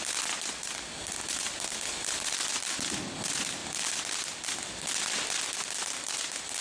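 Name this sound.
firework fountain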